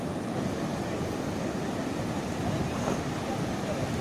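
Sea surf breaking and washing up a flat sandy beach: a steady rushing wash that swells slightly about three seconds in.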